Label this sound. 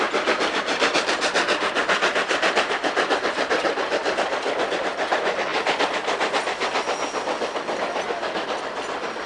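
steam train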